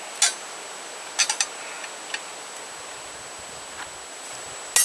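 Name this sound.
hammer and chisel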